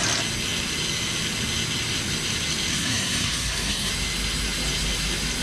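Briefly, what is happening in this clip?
CNC mill-turn machine running while machining a steel crankshaft.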